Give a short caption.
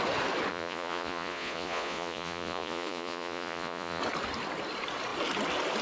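Small sea waves lapping and washing over shoreline rocks.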